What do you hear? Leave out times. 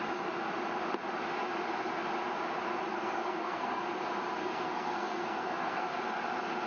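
Airbus A350-900's Rolls-Royce Trent XWB jet engines at takeoff power: steady, loud jet noise with several held tones as the airliner lifts off and climbs out.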